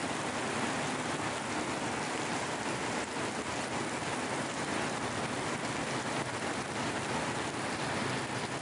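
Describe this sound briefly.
Heavy rain pouring down onto a wet road: a steady, dense hiss with no let-up.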